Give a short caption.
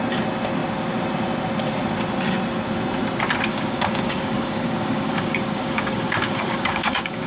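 Computer keyboard typed on in short bursts of keystrokes, entering commands into a shell, over a steady electrical hum.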